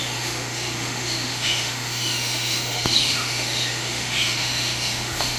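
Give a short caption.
Rainforest ambience: several birds giving scattered short, falling chirps and whistles over a steady background of insects, with a constant low hum underneath.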